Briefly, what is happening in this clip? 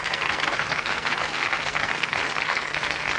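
Audience applauding, a dense, even clapping of many hands.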